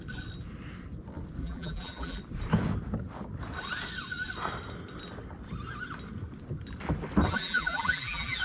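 Spinning reel's drag buzzing as a hooked fish pulls line off. Its pitch rises and falls with the pull and it is loudest near the end.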